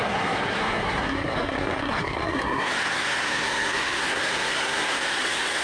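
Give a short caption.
Supercharged Top Doorslammer drag car's V8, heard from an onboard camera.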